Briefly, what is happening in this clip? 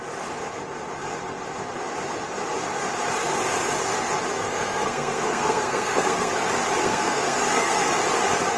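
Large flower pot (anar) fountain firework burning.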